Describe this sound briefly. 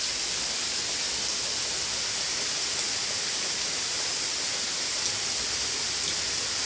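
Heavy rain falling steadily on a concrete driveway, lawn and trees: an even, constant hiss with no let-up.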